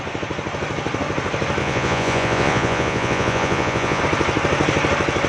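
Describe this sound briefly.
Engine-driven mobile circular sawmill running while a waru log is ripped into boards on its large blade. The engine beats rapidly and unevenly, loudest in two long stretches with a quieter lull after each.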